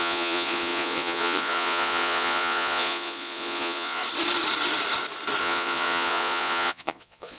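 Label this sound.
lathe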